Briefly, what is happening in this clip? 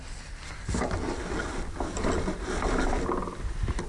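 Irregular rustling, knocking and clicking on a model plane's onboard camera, over a steady low rumble.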